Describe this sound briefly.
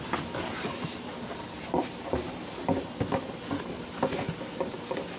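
Cardboard box being opened and its packed contents handled: scattered light rustling and tapping of cardboard and packaging.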